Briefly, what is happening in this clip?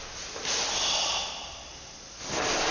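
A karate practitioner's kata movements.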